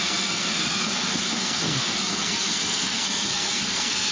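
Steady hiss from a standing GWR 64XX pannier tank steam locomotive at close range, with a brief falling tone about one and a half seconds in.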